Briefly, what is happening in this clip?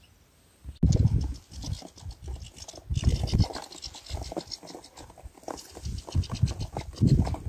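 Scratchy rustling and rubbing close to the microphone, in several bursts, as a hand holds a small bird.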